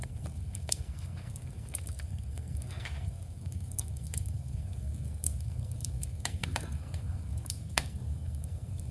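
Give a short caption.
Paper and scrapbooking materials being handled: scattered small clicks, taps and rustles of paper, over a steady low hum.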